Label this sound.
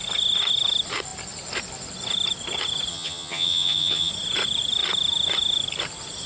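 cricket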